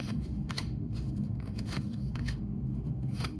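A stack of Score football trading cards being flipped through by hand, the cards sliding and snapping against each other in faint, irregular clicks.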